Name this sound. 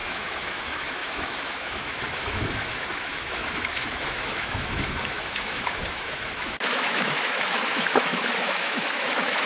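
stream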